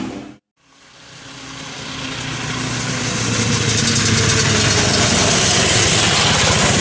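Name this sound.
motorcycle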